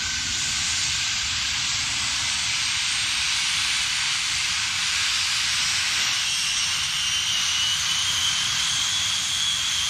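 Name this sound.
jet engine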